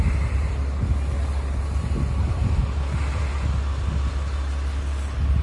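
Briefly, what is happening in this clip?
Diesel engine of a truck-mounted crane running steadily with a deep, even hum, driving the crane during a lift. Irregular low rumbles of wind on the microphone sit over it.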